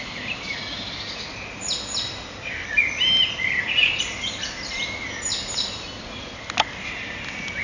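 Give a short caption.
Several songbirds singing in woodland, a continuous stream of short, high chirping and trilling phrases that overlap and vary.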